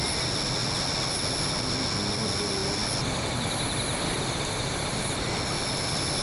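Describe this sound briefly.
Night insects calling.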